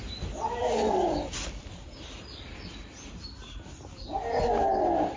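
An animal calling twice, a few seconds apart: each call is drawn out for about a second and falls in pitch.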